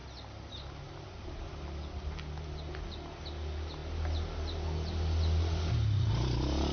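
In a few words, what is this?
motor vehicle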